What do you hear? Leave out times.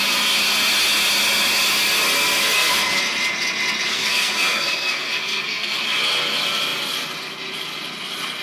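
Lucas Mill portable swing-blade sawmill running, its circular saw blade cutting through a log.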